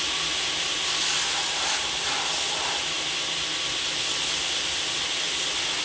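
Electric sander running with a steady hiss while it trues the freshly cut edge of a piece of leather for a knife sheath. The sound grows a little louder between about a half and two and a half seconds in.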